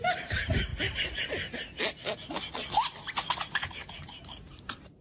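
Laughter in quick short bursts, fading toward the end.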